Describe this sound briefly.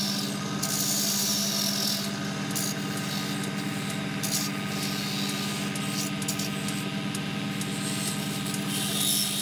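Tabletop wood lathe motor running with a steady hum while a hand-held turning chisel cuts the spinning wood spindle.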